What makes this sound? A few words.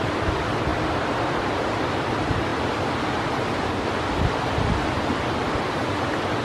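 flowing water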